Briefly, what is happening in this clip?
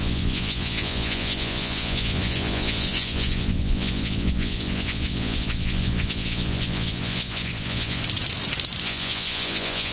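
Heavy rain pouring down steadily.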